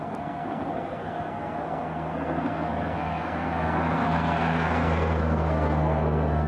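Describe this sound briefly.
Diesel railcars passing through a station.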